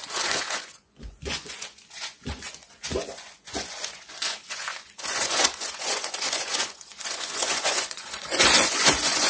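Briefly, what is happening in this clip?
Small plastic zip bags of diamond-painting drills crinkling and rustling as they are handled, stacked and slid into a larger clear plastic bag, in irregular stretches broken by short pauses.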